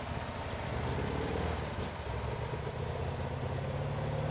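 Super stock pulling tractor's diesel engine running at low speed as the tractor rolls off the track after its pull. The note is steady and low.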